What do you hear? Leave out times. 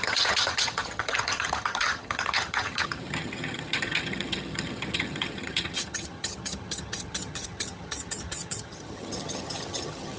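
Aerosol can of grey primer shaken hard.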